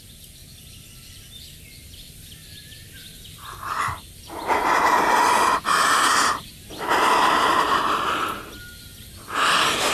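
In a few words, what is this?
breathing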